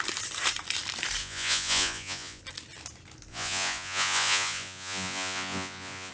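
Foil wrapper of a trading-card pack torn open and crinkled by hand. The crackling runs in two stretches, the second, loudest burst about three and a half seconds in, then fades out.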